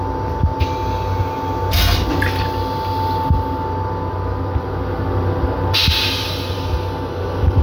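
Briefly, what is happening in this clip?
Steady hum and drone of an M7 electric railcar, heard from inside its small restroom.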